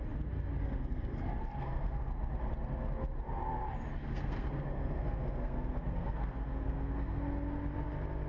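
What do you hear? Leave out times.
1995 Toyota Supra's twin-turbo 2JZ-GTE straight-six, boosted to 19 psi, heard from inside the cabin under hard acceleration: the revs climb and cut off sharply at each gear change, several times.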